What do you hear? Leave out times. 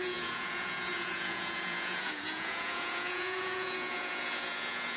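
Circular saw cutting through a wooden board, its motor running steadily under load.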